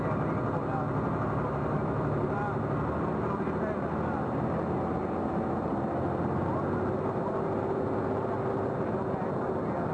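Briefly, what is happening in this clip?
Vehicle engine running steadily under a voice talking indistinctly.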